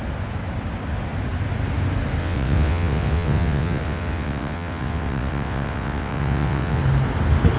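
Freight train of covered vans running along the main line, a steady low rumble that grows louder near the end, with a few sharp clacks in the last second or so.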